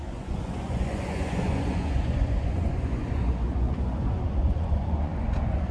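Street traffic noise with a low rumble of wind buffeting the microphone, steady throughout.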